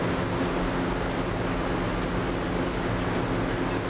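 Aluminum stack melting furnace running: a loud, steady roar with a low, even hum underneath.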